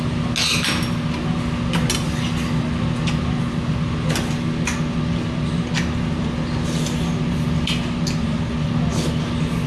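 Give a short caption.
Scattered clicks and clinks of a metal spoon and chopsticks against metal bowls while eating soup and rice, over a steady low machine hum.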